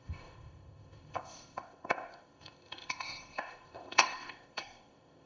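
A metal spoon knocking and clinking against dishes, a string of sharp clinks with the loudest about four seconds in. A low hum fades out about a second in.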